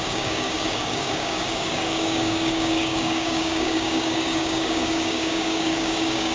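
Vacuum cleaner running steadily, a continuous whooshing motor noise; a steady hum of one pitch joins it about one and a half seconds in.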